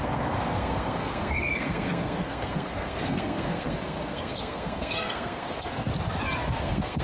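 Garden birds chirping: short high chirps scattered throughout, with a louder curved call about one and a half seconds in and again near the end, over a low steady outdoor rumble.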